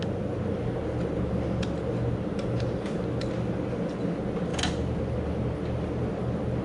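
Steady low hum of a shop fan, with scattered light clicks of hands handling the metal lid of an oil filter canister while working its old O-ring off. The sharpest click comes about four and a half seconds in.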